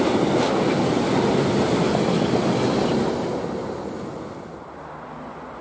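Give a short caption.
Freight train of tank wagons passing close on the near track.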